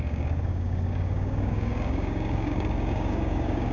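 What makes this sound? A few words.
utility vehicle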